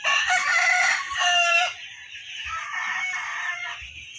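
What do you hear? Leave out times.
A rooster crowing, with chickens clucking.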